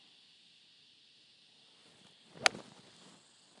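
A single sharp crack of a golf iron striking the ball about two and a half seconds in, after a stretch of quiet outdoor background. It is a centred strike out of the middle of the clubface.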